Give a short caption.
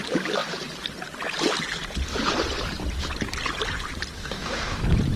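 A double-bladed paddle dipping and pulling through the water beside an inflatable packraft, with irregular splashes and drips from the blades.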